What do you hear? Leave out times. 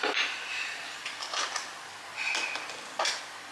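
Small plastic skincare bottles and a cosmetic jar being set down and handled on a desk: a string of sharp clicks and knocks.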